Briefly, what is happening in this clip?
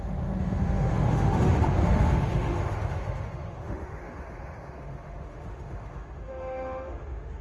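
Class 50 diesel locomotive with an English Electric 16CSVT V16 engine, running light engine through a station.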